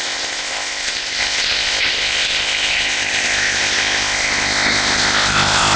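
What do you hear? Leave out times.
Modified garden tractor's engine running flat out under load while pulling a weight-transfer sled. It is steady.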